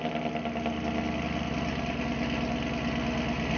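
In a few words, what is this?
car engine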